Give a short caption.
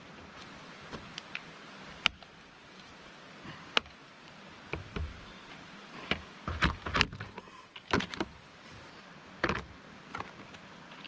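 Hammer blows.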